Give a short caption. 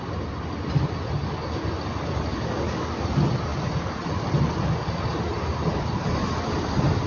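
Class 170 Turbostar diesel multiple unit moving along the platform, its rumble getting steadily louder as it comes closer.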